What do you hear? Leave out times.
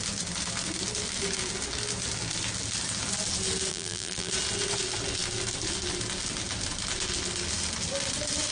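Ghee sizzling and crackling in a non-stick appe pan over a low gas flame as it is brushed around the cooking sabudana vada balls: a steady fine crackle, with a low steady hum underneath.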